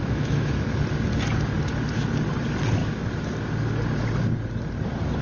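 A steady low engine drone, with scattered small clicks.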